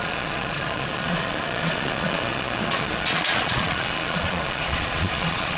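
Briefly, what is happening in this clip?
An engine running steadily.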